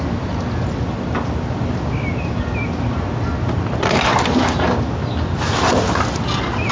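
A wooden door's metal latch clicking and rattling as the door is opened, in two clusters of sharp clicks and knocks about four and six seconds in. Before that, faint bird chirps over a quiet room.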